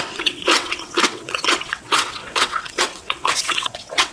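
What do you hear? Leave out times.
Close-miked chewing of a mouthful of spicy noodles.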